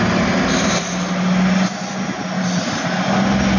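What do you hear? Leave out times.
Heavy truck's diesel engine running as it pulls away and drives off, with repeated short hisses of air from its brakes.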